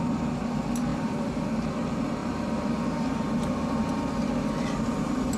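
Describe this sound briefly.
Steady low hum of a running household appliance, with a few faint light clicks as a glass dropper is worked in a small glass bottle.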